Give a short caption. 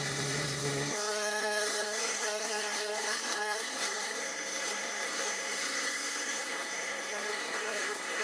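TIG welding arc buzzing steadily as metal is laid onto an aluminium cylinder head to weld up a hole.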